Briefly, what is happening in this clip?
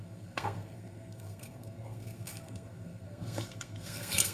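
Pieces of ginger and garlic dropped into an empty stainless steel mixer-grinder jar: a few separate knocks and clinks on the metal.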